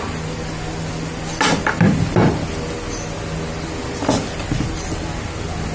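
Hard plastic and metal drill parts clacking against each other and the table as they are handled: four sharp clacks in quick succession about one and a half seconds in, and one more about two seconds later, over a faint steady hum.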